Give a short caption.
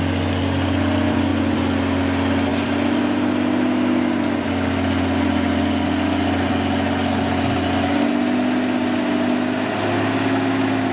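Boom crane truck's engine running steadily.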